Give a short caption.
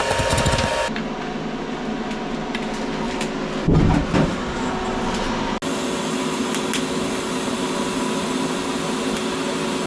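A drill press running as it drills out a steel steering shaft's spline.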